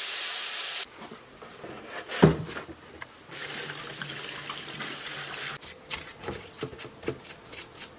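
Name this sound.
sandblaster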